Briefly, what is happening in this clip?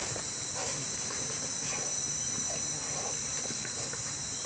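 Steady, high-pitched drone of tropical forest insects, with faint scattered rustles and snaps of movement in the leaf litter.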